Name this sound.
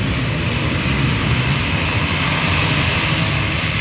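dirt bike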